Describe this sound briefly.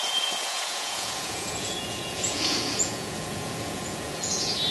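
Songbirds singing in woodland: scattered short high chirps.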